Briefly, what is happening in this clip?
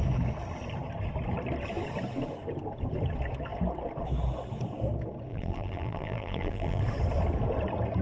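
Scuba breathing heard underwater.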